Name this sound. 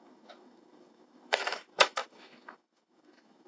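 seam ripper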